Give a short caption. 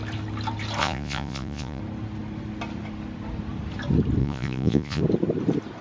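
Chili leaves and herbs being swished and rinsed by hand in a metal basin of water.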